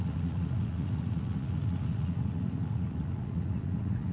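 A vehicle engine running slowly, a steady low rumble with no change in pitch.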